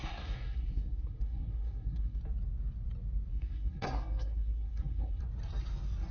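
Steady low hum of a spaceship interior, with scattered light clicks and a sharper knock about three and a half seconds in.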